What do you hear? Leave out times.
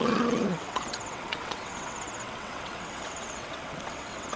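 Dogs chewing and tearing at a raw chicken carcass, with scattered crunching clicks.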